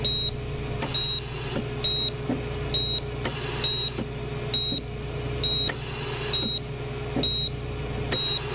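Hospital patient monitor beeping steadily, a short high beep a little under once a second, in time with the heartbeat. Under it a soft hiss swells with a click about every two and a half seconds, over a steady hum.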